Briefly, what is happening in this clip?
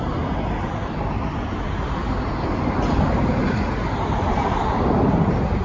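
Road traffic going by on a multi-lane street.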